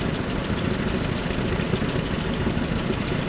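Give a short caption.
Several vintage tractor engines idling together in a steady, even din.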